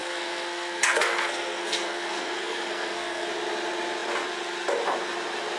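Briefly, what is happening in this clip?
Roadheader running: a steady machine drone under several crunching cracks.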